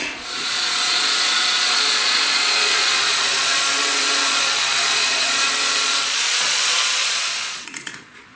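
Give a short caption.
Angle grinder with an abrasive cut-off disc cutting through steel angle iron.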